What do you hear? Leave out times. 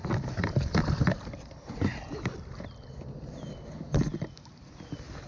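A hooked largemouth bass splashing and thrashing at the surface beside a small boat as it is fought in, with water sloshing and several sharp knocks.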